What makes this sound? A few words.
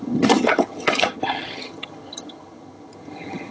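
grill grate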